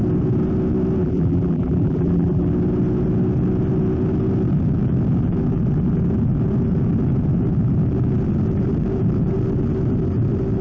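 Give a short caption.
Motorcycle engine running hard at track speed, heard from an onboard camera under heavy wind rush.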